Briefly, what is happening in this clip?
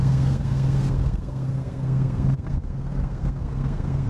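Steady drone of a fishing boat's diesel engine under a rush of wind on the microphone and breaking seas.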